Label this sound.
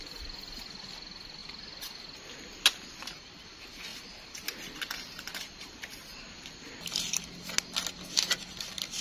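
wooden sticks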